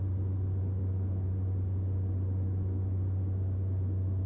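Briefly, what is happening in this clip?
Cabin noise of a Cessna 208 Grand Caravan in flight: its single PT6A turboprop engine and propeller making a loud, steady low drone with a constant hum.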